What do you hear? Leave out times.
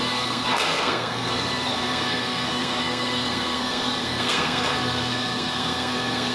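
Steady mechanical hum of dairy milk-house equipment running after milking.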